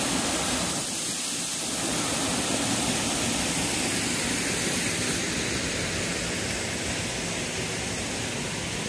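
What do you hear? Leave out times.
Waterfall roaring: a loud, steady rush of falling water.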